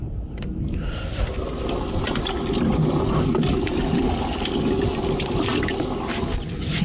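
Water sloshing and splashing in a boat's bait well as a dip net is worked through it for a live golden shiner, with several sharp knocks of the net frame and hatch against the well.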